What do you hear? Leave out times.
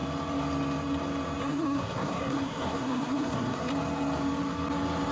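Sujata mixer-grinder running steadily at full speed, blending coconut cream with milk and powdered sugar into a thick shake. The motor keeps one even hum throughout.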